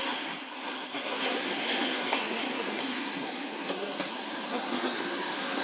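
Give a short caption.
Prameks train's K3 economy coaches rolling past at close range: a steady rumble of steel wheels on the rails, with a few sharp clacks as wheels cross rail joints.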